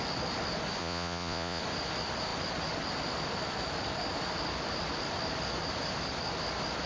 Jimuling St., Gongliao Dist., 新北市 - Stream and Insects sounds
Stream sound, Insects sounds
Zoom H2n MS+XY